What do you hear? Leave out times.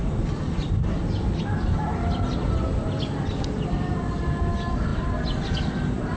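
Outdoor ambience.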